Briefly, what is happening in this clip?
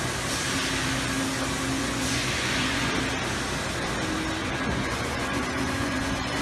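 Krauss-Maffei 1760-ton injection molding machine running: a loud, steady machine noise with a steady high tone and a lower hum that fades in and out.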